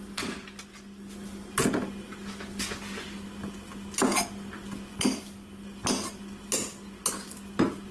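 A knife cutting a block of cream cheese in a glass mixing bowl, the blade knocking and clinking against the glass in sharp taps, scattered at first and coming quickly near the end.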